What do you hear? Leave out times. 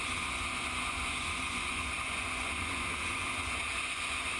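Gyroplane engine and propeller running steadily, heard from onboard with rushing wind over the microphone.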